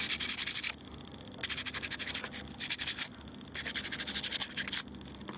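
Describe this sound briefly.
Hand-sanding the fresh epoxy on a seacock's tapered plug with a small piece of sandpaper, smoothing the epoxy filled over its corroded edges. Quick back-and-forth scratching strokes come in about five bursts with short pauses between.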